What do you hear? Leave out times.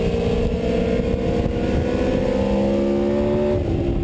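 Aprilia Tuono V4's 65-degree V4 engine under hard acceleration, heard onboard with wind rushing past.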